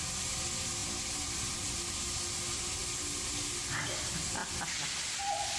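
Overhead rain shower running: water spraying steadily down onto a person and a tiled floor, an even loud hiss.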